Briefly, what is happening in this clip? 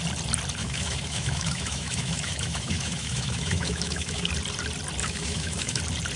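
Water trickling steadily, an even running-water sound with a low rumble underneath and no breaks.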